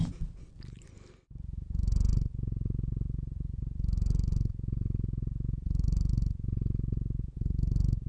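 Domestic cat purring with its chin pressed right against a dynamic microphone. From about one and a half seconds in, the purr is a deep, steady rhythmic rumble that swells with a breathy rush about every two seconds as the cat breathes in and out.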